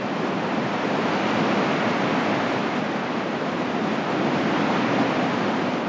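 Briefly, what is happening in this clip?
Ocean surf breaking on a sandy beach.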